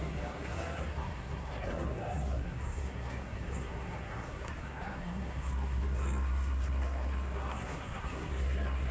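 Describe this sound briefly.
Water splashing and trickling down a rock fountain into its pool, under the distant voices of people nearby.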